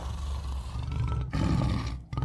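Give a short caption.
A tiger roaring several times in loud swells, with lower rumbling growls between them.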